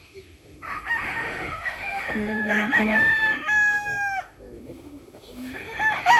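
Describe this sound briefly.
Roosters crowing.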